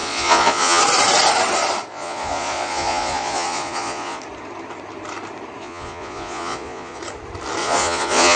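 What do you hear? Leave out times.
Plastic toy car pushed back and forth by hand over a tiled floor, its wheels rolling with a scraping rasp that swells and fades in spells.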